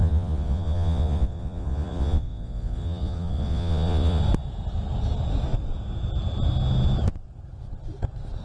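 Electric ducted fan of an RC flying wing running with a steady, slightly wavering high whine that cuts off suddenly with a click about six and a half seconds in. A heavy low rumble lies underneath, with another sharp click a little past halfway.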